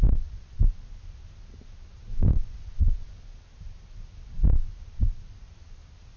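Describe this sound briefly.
A human heart heard through a stethoscope chest piece pressed on the chest.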